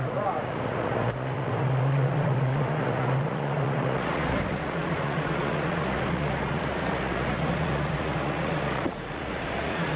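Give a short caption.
Jeep Scrambler engine running as it works through a rushing creek.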